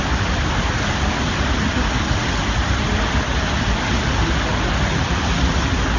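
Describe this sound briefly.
Steady rushing noise of a boat under way, heard from its open deck: wind buffeting the microphone and water rushing past the hull, with a low rumble underneath.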